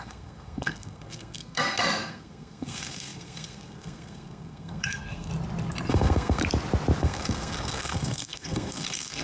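Metal utensils scraping and clinking against dishes: a serving spoon in a pan of rice first, then a fork and spoon tossing leafy greens and rice in a ceramic bowl, with dense crunching and scraping from about six seconds in.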